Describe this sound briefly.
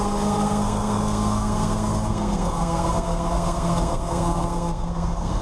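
Porsche 944 race car's four-cylinder engine heard from inside the cockpit, pulling hard with its pitch slowly rising.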